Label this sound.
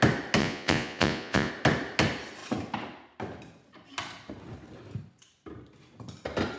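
hammer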